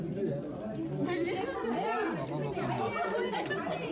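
A crowd of people talking over one another: overlapping chatter in a large room, busier from about a second in.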